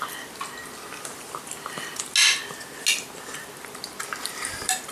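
Cats chewing and lapping food from ceramic bowls, with small wet ticks throughout. A sharp dish clink comes about two seconds in, with lighter clinks shortly after and near the end.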